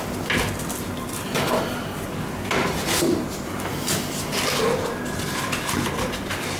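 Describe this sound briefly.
Hands handling a car stereo head unit and its plastic wiring-harness plugs: irregular clicks, taps and rustles.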